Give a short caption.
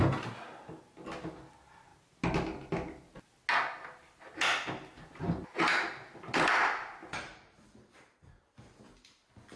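A heavy old solid-wood door being handled and fitted into its frame.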